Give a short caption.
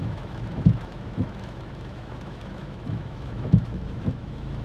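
Heavy rain on a car's roof and windshield, an even patter with occasional sharper taps of single drops.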